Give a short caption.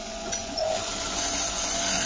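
Wood lathe turning a wooden spindle while a hand chisel cuts it, the tool scraping and hissing against the spinning wood in repeated strokes over a steady motor hum.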